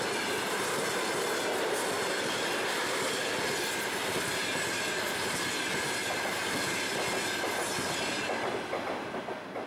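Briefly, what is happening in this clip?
EP2K DC electric locomotive and its passenger carriages passing at speed.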